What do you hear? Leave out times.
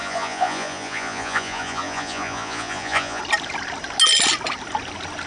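Shallow stream trickling over rocks, with several bursts of splashing and dripping as hands rinse mushrooms and vegetables in the water. One sharp click comes late on.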